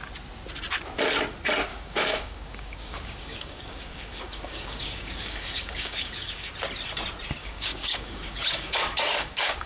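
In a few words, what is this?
handling noise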